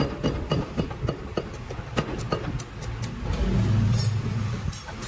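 Mechanical power hammer striking a red-hot steel blade, about five blows a second, then a few single blows that stop about two and a half seconds in. A low mechanical hum follows.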